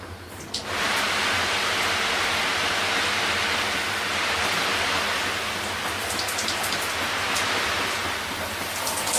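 Water starting to spray from a newly fitted handheld shower head about half a second in, then a steady hiss of shower spray.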